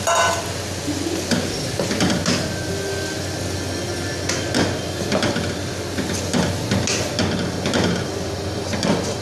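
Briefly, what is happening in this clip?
Spoon stirring chopped vegetables and fried chunks in a metal frying pan, with irregular clinks and scrapes against the pan.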